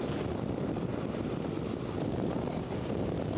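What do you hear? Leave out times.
Steady wind buffeting the camcorder's microphone: a low, even rushing rumble.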